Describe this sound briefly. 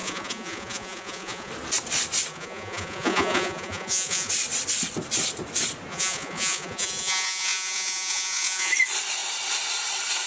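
A brush scrubbing the dirty crankcase of a scrapped diesel engine in a tub, in short quick strokes.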